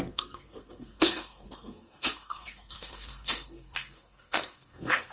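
Eating sounds: about half a dozen short, sharp mouth smacks and clicks, spaced about a second apart.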